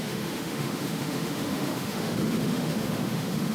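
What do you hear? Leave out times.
Automatic car wash heard from inside the car: water spray and rotating brushes scrubbing over the body and windows make a steady rushing, slapping wash.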